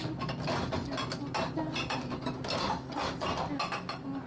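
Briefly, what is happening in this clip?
Dishes and cutlery clinking and clattering as a dishwasher is unloaded and its contents are put away in cabinets: a steady run of sharp clinks.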